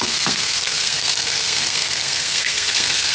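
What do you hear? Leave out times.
Eggs and chopped chicken frying in a nonstick pan over a gas burner: a steady sizzle.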